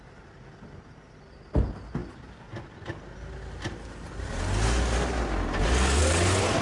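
A car door slams shut, followed by a few lighter clicks, then a car engine revs, growing louder as the car pulls away.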